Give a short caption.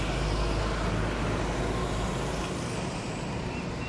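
Outdoor ambience of steady background noise.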